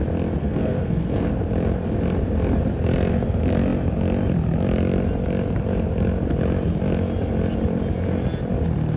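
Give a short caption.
Engines running at road speed during a quad wheelie ride: a sport quad (ATV) and the vehicle following it, the engine pitch rising and falling with the throttle.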